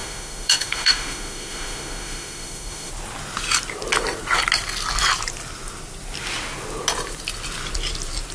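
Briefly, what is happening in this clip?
Cutlery and dishes clinking: scattered light clicks and taps at irregular intervals.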